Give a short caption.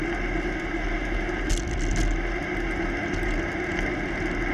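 Steady wind buffeting and rolling road noise from a bicycle riding along asphalt, heard from a camera mounted low beside the front wheel.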